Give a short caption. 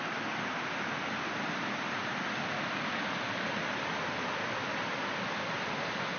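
Small waterfall and cascades on a rocky stream, water rushing steadily over the boulders in a loud, even wash of sound.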